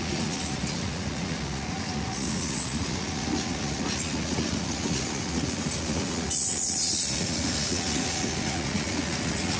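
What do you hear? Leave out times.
Passenger train hauled by a KAI diesel locomotive rolling slowly past on the rails, held to about 20 km/h by a track-work speed restriction, with a steady rumble of engine and wheels.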